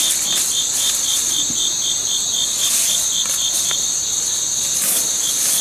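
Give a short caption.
A steady high-pitched chorus of insects, one trilling with a fast pulsing beat, under intermittent rustles and crackles of palm fronds and leafy branches being handled and laid down.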